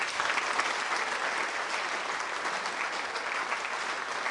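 Audience applauding, a dense and steady clapping of many hands.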